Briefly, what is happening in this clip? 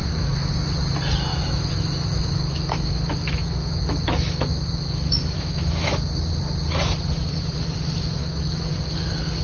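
Insects trilling steadily in a continuous high-pitched chorus over a low steady hum.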